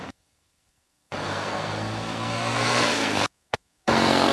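A motor vehicle engine running and growing louder, broken by abrupt cuts to dead silence, with a single click in the second gap.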